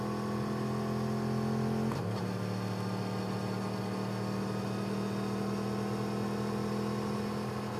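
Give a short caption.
Yamaha MT-10's crossplane inline-four running through an Akrapovič exhaust under way.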